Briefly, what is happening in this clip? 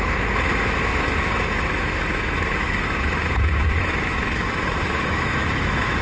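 Paramotor engine and propeller running steadily in flight, heard from the pilot's seat with a constant low rumble.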